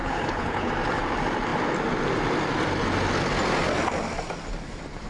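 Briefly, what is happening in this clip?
A small cab-over truck driving past.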